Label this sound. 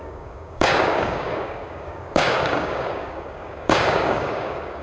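fireworks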